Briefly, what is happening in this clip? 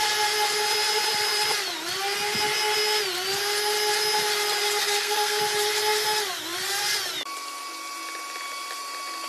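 A handheld electric power tool's motor whining at a steady high speed.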